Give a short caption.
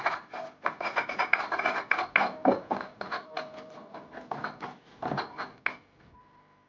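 Stone pestle (ulekan) grinding and scraping sambal in a volcanic-stone mortar (cobek), working tamarind into the chilli paste: rapid, repeated gritty scraping strokes with sharp stone-on-stone knocks.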